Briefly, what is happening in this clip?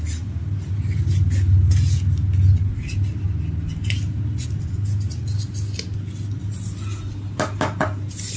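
A steady low hum.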